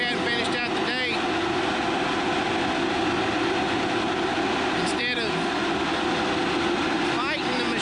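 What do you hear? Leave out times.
John Deere grapple skidder's diesel engine running under load as the machine back-drags the road with its blade.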